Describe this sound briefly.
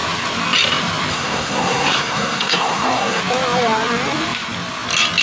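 Chicken pieces and chopped onion sizzling steadily in a pot, with a few sharp knocks and clicks of a wooden spoon against the pot.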